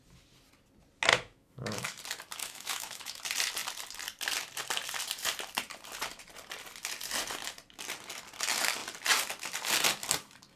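A single sharp click about half a second in, then the plastic wrapper of a trading-card pack crinkling as it is handled and torn open for several seconds, dying away near the end.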